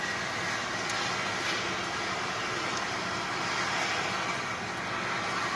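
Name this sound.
roasting machine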